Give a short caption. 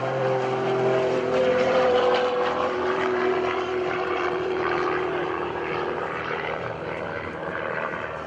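Pitts S-1S aerobatic biplane's engine and propeller droning through an aerobatic routine.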